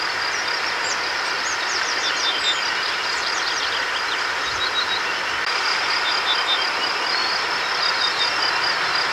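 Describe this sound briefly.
Insect chorus in the field.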